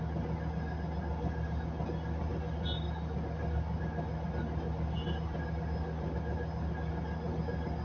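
Batara Kresna diesel railbus running, heard from inside the cabin: a steady low engine drone with running noise. Two brief faint high chirps come through about three and five seconds in.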